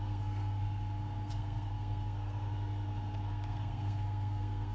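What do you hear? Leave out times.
Milling machine running steadily, its spindle drilling into an aluminium block, with a low hum and a few faint ticks.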